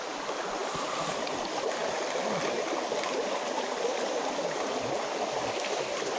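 Shallow rocky creek running over stones: a steady rush of water.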